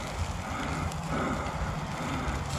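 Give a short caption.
Steaks sizzling on the grate of a small charcoal grill over hot coals, a steady sizzle with a few faint clicks.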